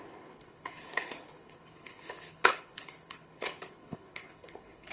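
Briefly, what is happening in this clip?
Scattered light scrapes and sharp clicks of PVC pipe parts and a hand saw being handled. The saw blade scrapes burrs off the freshly cut edge of a 3/4-inch PVC pipe.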